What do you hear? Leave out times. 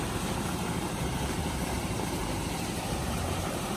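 Steady engine running, with polymer slurry gushing from a pipe into a settling tank.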